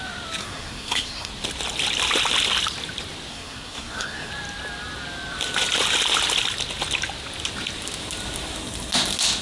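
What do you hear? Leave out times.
Birds calling with thin chirps that glide up and down.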